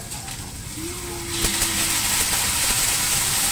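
Chicken frying in a hot wok. About one and a half seconds in, the sizzle jumps sharply louder as cooking wine is poured into the hot pan, then stays loud.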